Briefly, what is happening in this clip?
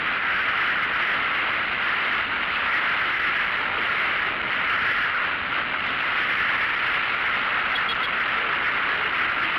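Steady, loud rush of road and wind noise from a vehicle travelling along a road.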